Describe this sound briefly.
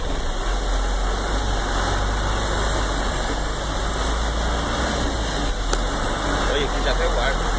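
Heavy vehicle's engine running steadily, heard from inside the cab, with a continuous hiss of water and rain as it drives along a flooded street.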